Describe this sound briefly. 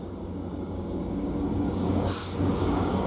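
Class 67 diesel-electric locomotive, with its two-stroke V12 diesel, approaching and passing close.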